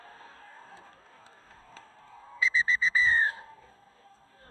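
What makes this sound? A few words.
whistle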